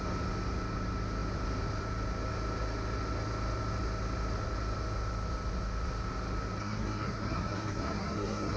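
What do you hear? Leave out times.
BMW R1150 GS's flat-twin boxer engine running at a steady cruise, mixed with heavy wind and road noise.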